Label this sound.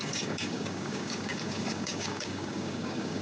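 utensils on pot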